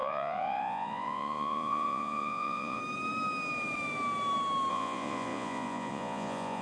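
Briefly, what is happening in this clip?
Fire truck sirens wailing, each cycle rising quickly and falling slowly, repeated over and over.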